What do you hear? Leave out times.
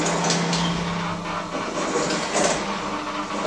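Kitchen work sounds.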